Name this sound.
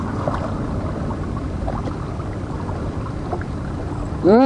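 voice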